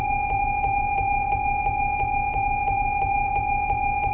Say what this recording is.
Sound effects > Vehicles
BEEPVeh-CU Warning Chime, Fast, Toyota Highlander, Looped Nicholas Judy TDC
A fast warning chime on a Toyota Highlander.
car, chime, fast, Phone-recording, toyota-highlander, warning